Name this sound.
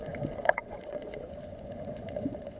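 water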